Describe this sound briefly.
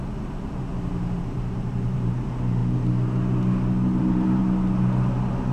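Car engine idling, heard from inside the cabin.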